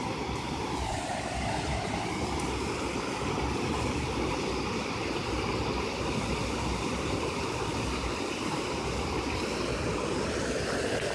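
Steady rushing of river water pouring over and across a low-water bridge, an even, continuous roar of flowing water.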